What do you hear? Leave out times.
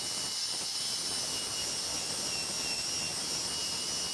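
Ryobi angle grinder running steadily with its disc ground across the flat face of a finned aluminium heat sink, a high motor whine over the rasp of the disc on metal. The grinding noise thins briefly a few times as the contact eases, while the motor keeps running.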